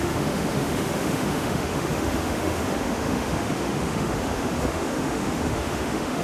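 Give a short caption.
Steady mix of ocean surf, wind and rain noise, an even wash with no distinct events.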